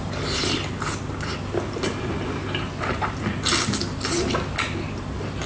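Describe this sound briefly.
Close-miked eating: a person biting and chewing gooseneck barnacles, with many small wet clicks and smacks and a few longer noisy stretches of sucking.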